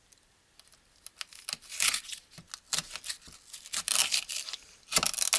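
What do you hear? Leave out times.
A knife cutting and tearing into a small speaker driver's paper cone and dust cap: irregular bursts of scraping, ripping and crinkling with clicks.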